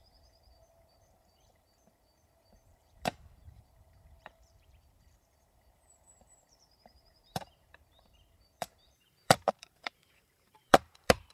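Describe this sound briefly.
Songbirds singing in short falling trills, over faint scraping and tapping of hand woodworking. Sharp wooden strikes come now and then.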